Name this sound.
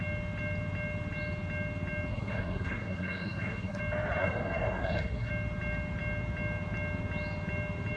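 crossing bell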